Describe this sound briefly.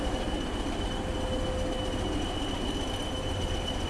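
English Electric Class 20 diesel locomotive standing with its engine idling: a steady low rumble with a constant high turbocharger whistle on top.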